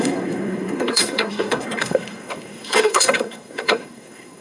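A scattering of sharp metal clicks and clinks from a flare-nut wrench being fitted onto and worked against an oil cooler line fitting at a truck radiator. The strongest clicks come about a second in and around three seconds in.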